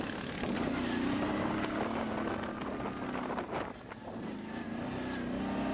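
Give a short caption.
Quad bike (ATV) engine running on a rough dirt trail, revving up and easing off again several times.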